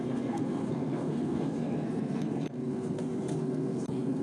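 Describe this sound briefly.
Steady noise of an airliner in flight, heard inside the cabin: the constant sound of air and engines at altitude.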